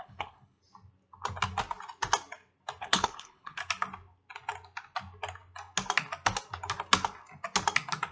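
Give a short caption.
Typing on a computer keyboard: fast runs of keystrokes, broken by two short pauses.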